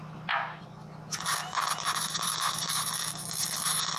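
Stick-welding arc on steel crackling and sizzling steadily as a bead is run. A short burst comes about half a second in, and the arc catches about a second in and keeps crackling.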